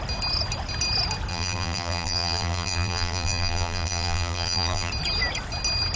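Outdoor ambience track: rapid, short high chirps repeating throughout over a low, steady rushing noise.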